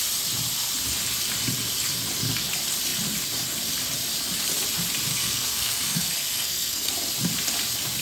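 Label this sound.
kitchen faucet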